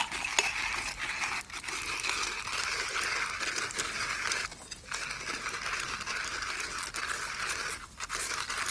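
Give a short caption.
Hand-cranked coffee grinder crunching coffee beans, a steady gritty grinding broken by a few short pauses.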